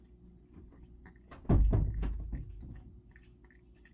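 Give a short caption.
A cat chewing and eating, with many small irregular clicks from its mouth, in the days after tooth-extraction surgery for stomatitis.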